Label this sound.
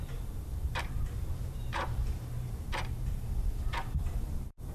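clock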